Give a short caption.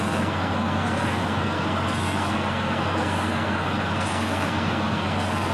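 Steady background drone: a constant low hum under an even rushing noise.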